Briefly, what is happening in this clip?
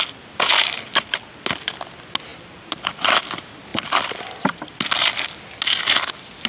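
Loose stones and gravel crunching and clacking as rocks are handled and stepped among.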